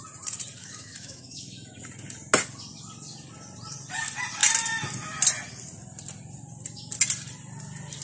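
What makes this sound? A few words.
rooster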